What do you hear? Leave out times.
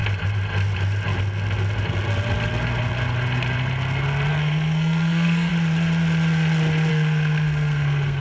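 Motorcycle engine running at road speed through curves, with a steady rush of wind noise.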